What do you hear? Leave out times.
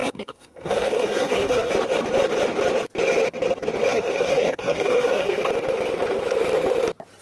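Fine fret-saw blade cutting a thin aluminium strip by hand.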